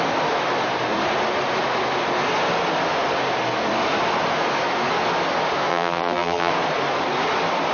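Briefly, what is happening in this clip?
Car engine running loudly and steadily close by, with no change in level throughout.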